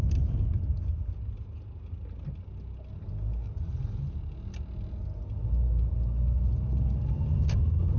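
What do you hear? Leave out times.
Road noise inside a moving car.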